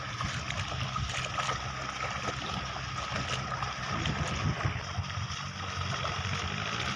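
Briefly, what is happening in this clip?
Bullocks' hooves and a wooden plough sloshing through flooded paddy mud, with irregular wet splashes and squelches.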